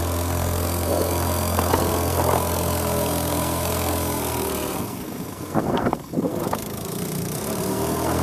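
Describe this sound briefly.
Honda 2.3 single-cylinder four-stroke outboard motor running under way, towing an anchor dragged on its rope.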